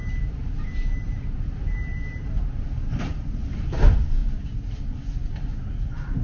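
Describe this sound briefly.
Inside a tram: a steady low rumble.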